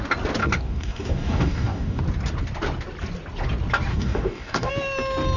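Steady low rumbling wind and water noise on an open boat, with scattered light knocks. About four and a half seconds in, a long, high voice call starts and slowly falls in pitch over about two seconds.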